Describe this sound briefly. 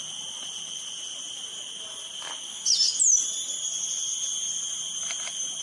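Female copper-throated sunbird calling.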